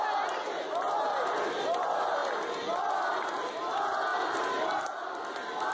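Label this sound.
crowd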